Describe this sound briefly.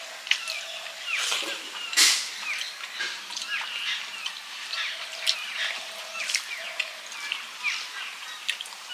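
Eating by hand from steel plates: fingers mixing rice and curry, with small clicks and chewing. Birds chirp again and again, and a faint short call repeats in twos and threes.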